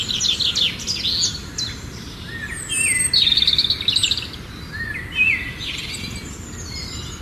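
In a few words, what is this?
bird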